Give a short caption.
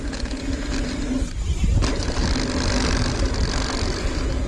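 Mountain bike ridden fast down a dirt trail, heard from a camera on the rider: wind rushing over the microphone and tyres rolling over the ground.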